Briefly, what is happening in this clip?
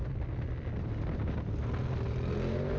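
Polaris RZR side-by-side's engine running at speed.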